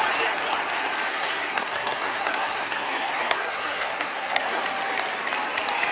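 Large football stadium crowd cheering and applauding a home goal: a dense, steady wall of noise with single shouts and handclaps standing out. The sound cuts out for an instant just after the start.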